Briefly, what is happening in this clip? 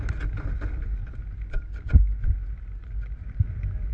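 Wind buffeting an onboard camera microphone, with knocks and rustles as the camera is handled.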